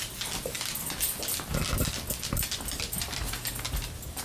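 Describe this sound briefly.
Pet dog whining in short, separate bursts, among close scuffling and clicking noises.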